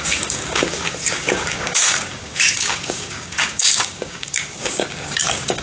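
Close-miked chewing of mochi ice cream: a run of short, irregular mouth clicks, with a few louder ones about two seconds in and near four seconds.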